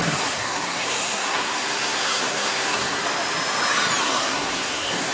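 Steady background hum from a distant motor, with a faint high whine that slowly wavers down and up in pitch.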